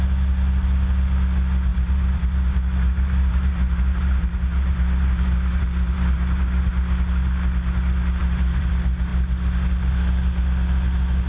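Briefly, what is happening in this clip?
Hovercraft under way, its engine and fans running steadily: a loud, deep, unchanging drone.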